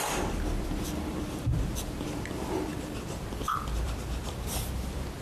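Pen writing on paper, quiet and scratchy, with a low knock on the table about one and a half seconds in and a short stifled laugh about three and a half seconds in.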